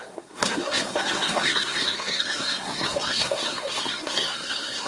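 Spinning reel being cranked while a small pike is played on the rod: a dense, chattering run of reel clicks and whirring. It begins with a sharp knock just over half a second in.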